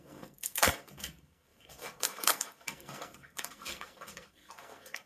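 The plastic shell of a Kinder Joy egg and its white toy capsule being handled and pried apart: a series of clicks and crackles of plastic, the loudest about a second in.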